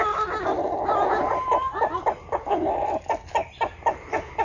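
A small flock of chickens clucking, a quick, uneven run of short clucks and brief calls, as the hens gather for treats.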